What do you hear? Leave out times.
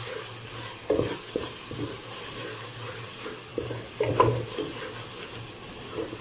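Wooden spatula stirring and scraping mutton mince around a metal pot, with a steady sizzle of the frying mince underneath. The strokes come irregularly, a few of them louder scrapes against the pot.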